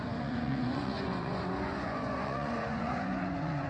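Engines of several small race cars running hard on a dirt-and-tarmac circuit, their overlapping pitches rising and falling as they accelerate and lift, over a steady rush of noise.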